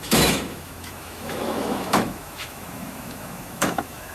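Metal tool chest drawer being slid open and shut: a loud half-second slide near the start, a second slide that ends in a sharp clack about two seconds in, and a short double knock near the end.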